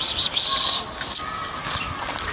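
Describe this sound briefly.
Cats crunching dry cat food from a plastic tub: several short bursts of crunching with sharp clicks between them.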